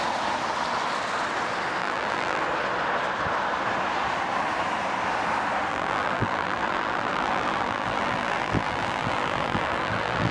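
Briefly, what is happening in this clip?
Jet engines of an Air France Airbus A320 running as the airliner moves along a wet runway: a steady rushing noise with a whine.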